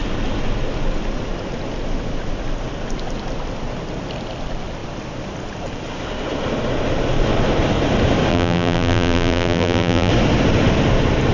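Rushing seaside noise of wind and small waves on the shore. It grows louder and fuller about six and a half seconds in.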